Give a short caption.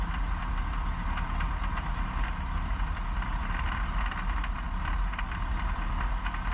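Van's RV-4's piston engine and propeller running steadily at flying power, heard from inside the cockpit as a loud, unbroken drone.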